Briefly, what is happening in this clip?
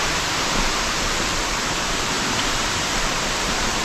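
Steady rush of water.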